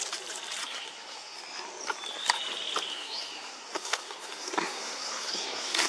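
Outdoor ambience of high, short chirps and a brief trill from small birds, repeated in quick runs, over a steady background hiss, with scattered soft rustles and taps from monkeys shifting on dry ground.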